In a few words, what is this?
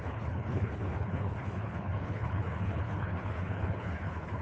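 waterfall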